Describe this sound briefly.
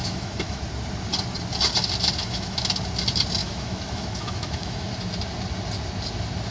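A vehicle's engine idling steadily, heard from inside its cabin.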